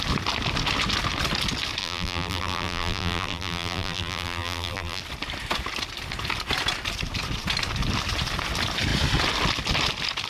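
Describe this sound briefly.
Downhill mountain bike rattling over a rocky trail at speed, picked up by a GoPro on the bike or rider: a continuous clatter of tyres, chain and frame knocking on rocks.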